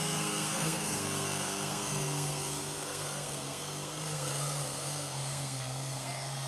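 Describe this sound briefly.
Diesel pulling tractor engine running hard under load as it drags the weight sled.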